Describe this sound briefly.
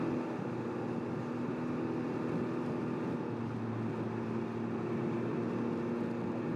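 Can-Am Ryker Rally reverse trike's engine running at a steady cruise, with wind and rain noise rushing over it.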